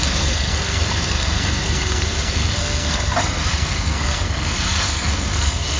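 Soy sauce sizzling as it hits sausages and mushrooms in a hot frying pan on a portable gas burner, with the pan shaken and tossed and a couple of light knocks of the pan against the burner about three seconds in and near the end. A steady low engine hum runs underneath.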